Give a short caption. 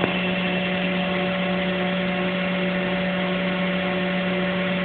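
Steady electrical hum with a low tone and evenly spaced higher overtones, unchanging throughout.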